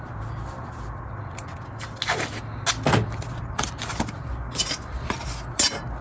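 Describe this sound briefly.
Blue painter's tape being pulled off its roll, torn and pressed onto a wooden cigar box: a string of short ripping and crinkling sounds at irregular intervals.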